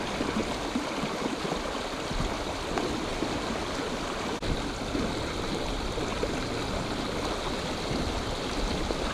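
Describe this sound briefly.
Creek water rushing over rocks in a shallow riffle, a steady hiss of moving water.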